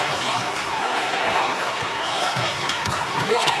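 A basketball being dribbled on a hardwood court, bouncing repeatedly at an uneven pace, over the steady noise of arena crowd voices.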